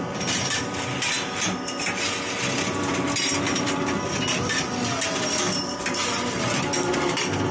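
Hydraulic thread rolling machine with an automatic bar feeder running: a steady machine hum under frequent metallic clatter and knocks as the steel rods are fed through and dropped.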